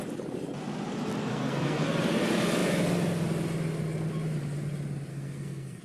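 Range Rover P38's 4.6 V8 engine pulling the truck up a dirt slope at a steady pull, with tyre and wind noise. It grows louder toward the middle, eases off, and cuts off suddenly just before the end.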